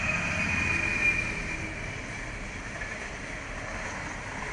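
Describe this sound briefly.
Freight train of container flat wagons passing, its wheels rumbling and clattering on the rails with a high steady whine alongside.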